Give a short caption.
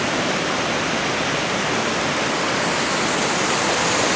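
Steady rushing of a snowmelt mountain creek and waterfall.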